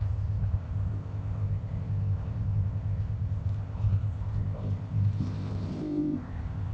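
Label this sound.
vehicle engine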